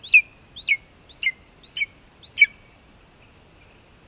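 Young lesser spotted eagle calling: a series of six short, sharp yelping notes, about two a second, each flicking up and then dropping in pitch.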